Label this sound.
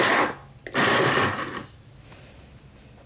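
breath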